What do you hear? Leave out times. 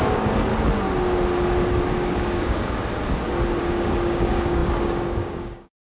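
Ferrari California V8 engine heard from the open cabin over heavy wind rumble.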